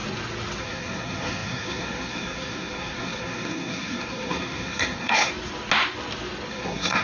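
A pot boiling quietly and steadily, then, from about four and a half seconds in, a few sharp knocks of a kitchen knife on a plastic cutting board as a small onion is cut.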